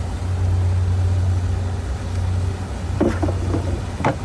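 Boat motor idling with a steady low hum. Two short knocks sound about three and four seconds in.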